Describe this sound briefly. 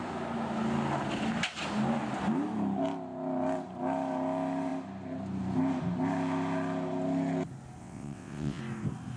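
Historic rally cars driven flat out past the roadside, among them a 1978 5-litre Mercedes V8: engines held at high revs with their pitch shifting as they change gear, and tyres sliding on loose gravel.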